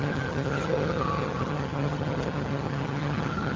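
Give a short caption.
Emergency-vehicle siren wailing.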